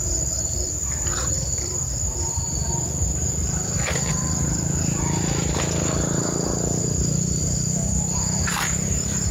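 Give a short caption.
Evening insect chorus: a steady, unbroken high-pitched trill over a low rumble, with a few sharp clicks.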